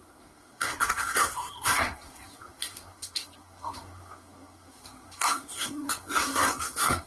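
Paper scraps rustling and sliding on a tabletop as they are handled and arranged, in short scattered spells with quiet stretches between.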